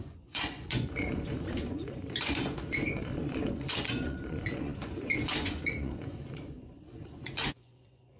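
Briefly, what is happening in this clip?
Hand-cranked slip roll rolling a sheet-metal muffler tube, its rollers and gears creaking and grinding, with sharp metallic clicks.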